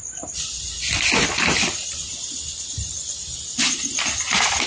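Handling noise of a hand and pen moving over paper: a few brief rustling scuffs, over a faint steady high-pitched hiss.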